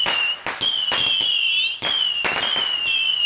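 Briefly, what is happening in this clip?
A ground firework firing a rapid string of whistling shots.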